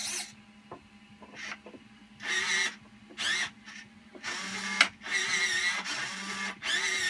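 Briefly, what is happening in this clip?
Hobby servo motors whirring in several short bursts as they swing an R2-D2 replica's gripper arm out of its door, over a steady low hum, with a sharp click near the longest run.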